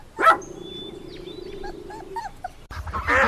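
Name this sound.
puppy, duck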